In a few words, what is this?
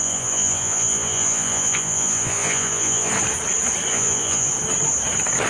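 insects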